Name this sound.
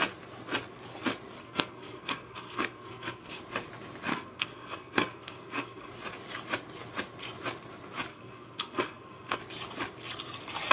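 ice chewing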